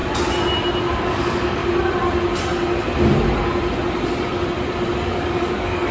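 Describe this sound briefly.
Railway station ambience: a continuous train rumble under a steady low hum.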